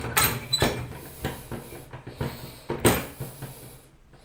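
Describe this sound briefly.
Small metal toy tricycle parts being handled and worked by hand at the pedal crank: light scraping with a few sharp metallic clicks.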